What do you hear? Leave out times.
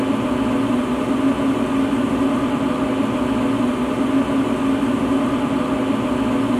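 Lampworking bench torch burning steadily, a constant hum and hiss.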